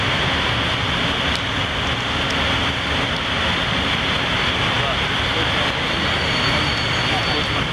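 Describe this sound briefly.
Steady rumble of a station platform around an electric locomotive standing ready.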